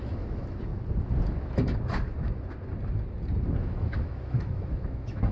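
Steady low rumble of wind on the microphone and the fishing boat's motion, with scattered sharp knocks and clicks, a few a second apart.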